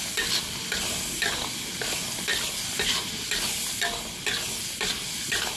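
Chopped tomatoes sizzling in hot oil in a pan while a spatula stirs them, scraping and knocking against the pan about twice a second.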